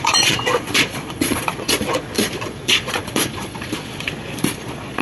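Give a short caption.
Jars and a metal pot clinking and knocking in a plastic crate as it is carried, with footsteps on stone.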